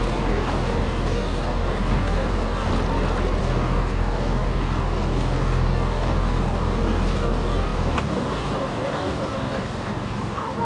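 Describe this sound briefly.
Canal boat's motor running with a steady low hum under water wash and wind on the microphone.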